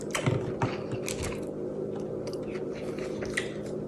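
A person chewing a mouthful of flatbread sandwich with the mouth closed: faint, soft clicks and crunches, most of them in the first second and a half, over a faint steady hum.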